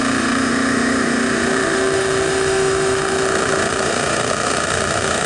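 Electric air compressor with a horizontal steel tank and motor mounted on top, running steadily with a loud, even motor hum and a low pulsing beat from the pump.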